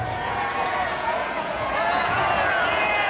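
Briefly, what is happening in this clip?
A basketball being dribbled on a hardwood gym court during a game, with many voices from spectators and players talking and calling out over it.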